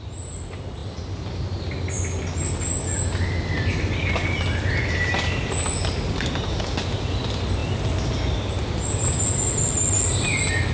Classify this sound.
Soundscapes > Nature